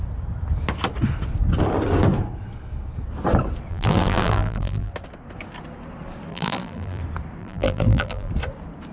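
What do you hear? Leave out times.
Irregular knocks, thuds and clatter of things being handled and knocked against a metal dumpster.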